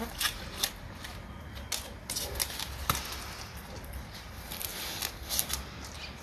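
Dog chewing and crunching a raw salmon head, with irregular sharp cracks and wet clicks as its teeth work through the bones.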